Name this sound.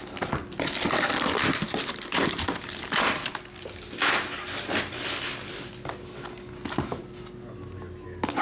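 plastic wrap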